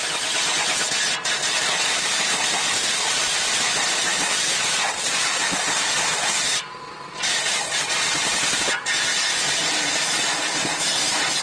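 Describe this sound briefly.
Table saw with its blade set through a homemade wooden table, ripping wood as pieces are pushed through by hand.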